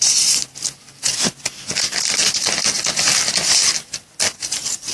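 Trading cards being handled by hand: a dry rustling and crinkling, with irregular small taps and clicks.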